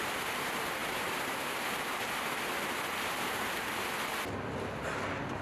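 Fountain jets splashing water steadily, a dense even rush of falling water that cuts off abruptly near the end.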